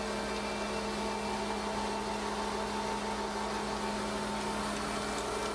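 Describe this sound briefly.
Hensley Super Auger bulk feed trailer unloading, its auger system and the truck powering it running steadily.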